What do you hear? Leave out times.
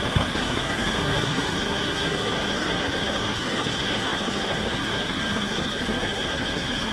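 Steady helicopter engine and rotor noise with a continuous high turbine whine, heard unchanging throughout.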